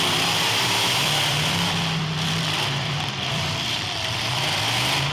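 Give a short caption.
Demolition derby cars' engines revving hard, their pitch rising and falling again and again as the cars push against each other in the mud.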